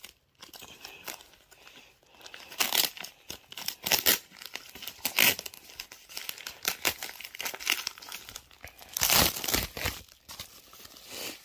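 A plastic bubble-lined mailer being torn open by hand and crinkled, in irregular bursts of rustling and tearing, the loudest about nine seconds in.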